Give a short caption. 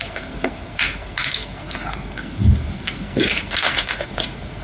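A small packet of dry yeast being crinkled and torn open by hand, in three bursts of crackling.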